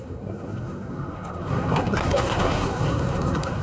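Boat motor running with a steady hum, with water splashing and sloshing briefly about two seconds in.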